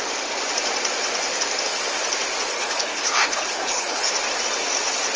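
Aquarium filter running: a steady hiss of splashing, trickling water.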